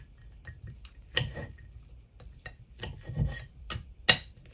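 Knife sawing through cooked steak on a ceramic plate, the blade scraping against the plate, with several sharp clinks of metal on the plate; the loudest clink comes about four seconds in.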